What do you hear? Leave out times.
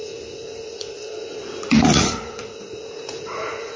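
A steel spoon clinks against a steel bowl while paddu batter is mixed, with a few separate knocks.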